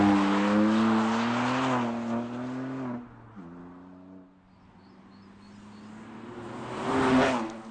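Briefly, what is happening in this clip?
BMW M2 Competition's 3.0-litre S55 twin-turbo straight-six through a Remus axle-back exhaust.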